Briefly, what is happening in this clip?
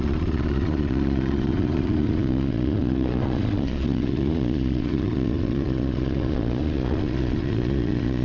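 Motorcycle engine running steadily under way at moderate speed, heard from on the bike, its pitch rising and falling a little with the throttle, over a constant rush of wind and tyre noise on a dirt track.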